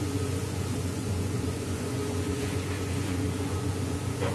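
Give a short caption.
A steady, low mechanical hum of an engine running.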